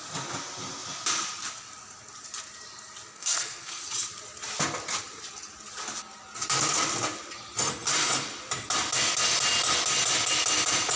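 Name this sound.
arc welder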